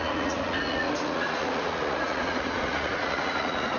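Passenger train hauled by a diesel locomotive passing close by at speed: a loud, steady rush of locomotive and coach wheels running on the rails.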